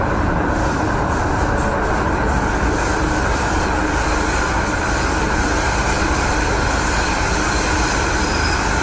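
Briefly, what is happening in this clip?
MTR Tsuen Wan Line M-train running through a tunnel, heard on board: a steady, loud rumble of wheels on track and traction equipment.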